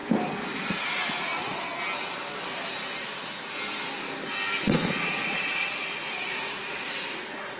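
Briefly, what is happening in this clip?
Embroidery thread being pulled through fabric stretched taut in a hoop: a steady rasping hiss in two long stretches, with a few light knocks from the needle and hoop.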